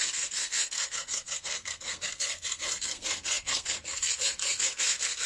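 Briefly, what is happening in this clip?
Long-handled scraper rasping quickly back and forth on a wet concrete wall, scraping off mold.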